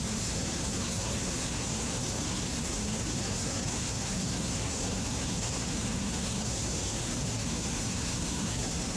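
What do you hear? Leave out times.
Small forest waterfall and stream cascading over rocks.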